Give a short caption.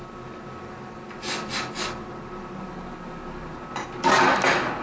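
Aerosol can of silicone spray giving short puffs onto a fishing rod's line guides, in quick clusters of two to four.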